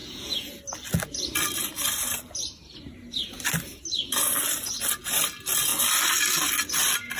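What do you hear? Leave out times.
A metal hand trowel scraping and smoothing loose soil to level it, with irregular soft scrapes and small taps.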